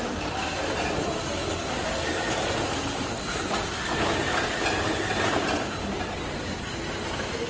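Wheeled transport robot driving across a tiled floor: a steady mechanical running noise from its drive and wheels, a little louder about four to five seconds in.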